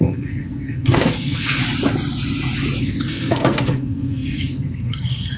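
A Mitsubishi car's power window motor runs for about three seconds, lowering the driver's window glass, with a click as it starts and another as it stops. A low, steady rumble continues underneath in the car cabin.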